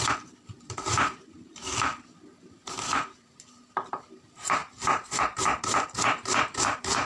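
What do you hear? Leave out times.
Kitchen knife chopping an onion on a wooden cutting board.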